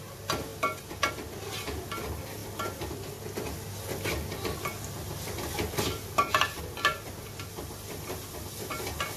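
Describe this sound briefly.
Chopped onions sizzling in hot coconut oil in a non-stick pot as they are sautéed until soft, while a spoon stirs them, scraping and clicking against the pan again and again.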